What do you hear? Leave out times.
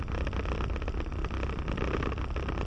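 Diamond DA20-C1's four-cylinder Continental IO-240 engine running steadily at low taxi power, a constant low rumble heard from inside the cockpit.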